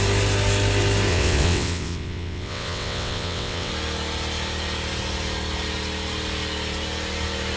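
Small four-stroke engine of a power sprayer running steadily at speed with a broad hiss. About one and a half seconds in its pitch and loudness drop, and near the end it picks up again.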